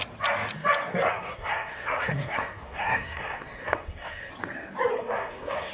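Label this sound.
dogs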